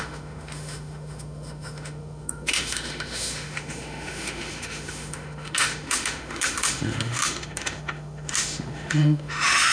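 Light plastic clicks and taps as a model train caboose is set onto a piece of track and pushed along it, over a steady low hum; a soft rushing noise starts near the end.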